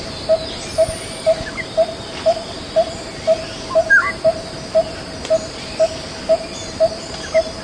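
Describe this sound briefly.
Forest ambience.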